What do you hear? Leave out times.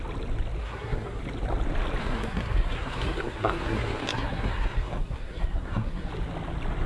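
Wind rumbling on the microphone over water splashing and lapping around a kayak on open water.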